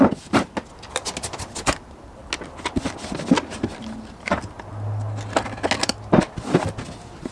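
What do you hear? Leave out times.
Tape pulled off its roll in short rasps and torn, among many small handling clicks and knocks, as a plywood mould is lined with tape for resin.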